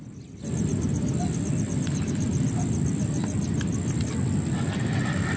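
Fast, even clicking of a spinning fishing reel over a steady low wind rumble on the microphone, both starting about half a second in. A sharp swish comes right at the end.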